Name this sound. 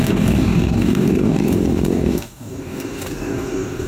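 elephant breathing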